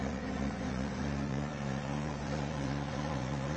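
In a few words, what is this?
tractor engine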